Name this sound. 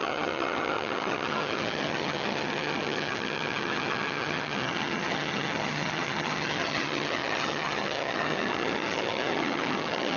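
freight train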